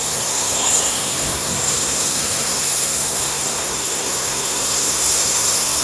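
Small electric motor and propeller of a TobyRich Smart Plane Pro toy plane whining in flight, a steady high-pitched whine that wavers slightly in pitch.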